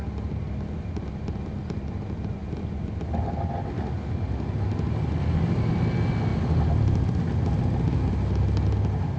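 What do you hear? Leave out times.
A NABI 40-foot transit bus's Cummins ISL9 diesel engine, heard from the rear seats inside the bus.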